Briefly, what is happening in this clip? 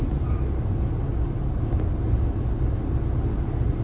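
Inside a KiHa 40 diesel railcar under way: the steady rumble of its diesel engine and the wheels on the rails, with a steady hum running through it.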